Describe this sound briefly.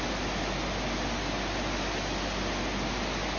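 Risense CC-690 tunnel car wash machine running: a steady, loud rush of water spray and spinning brushes scrubbing a car.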